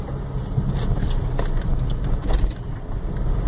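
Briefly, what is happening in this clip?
Car engine and road noise heard from inside the cabin, a steady low rumble, with a few short knocks and rattles.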